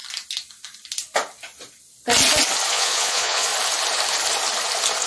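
Cumin and mustard seeds crackling faintly in hot oil in a wok, then about two seconds in, diced raw potatoes and curry leaves go into the oil and it breaks into a loud, steady sizzle.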